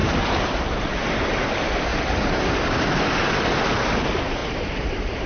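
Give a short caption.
Steady wind and sea noise out on a ship's deck, starting abruptly after a moment of silence.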